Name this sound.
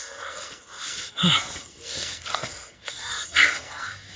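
breathing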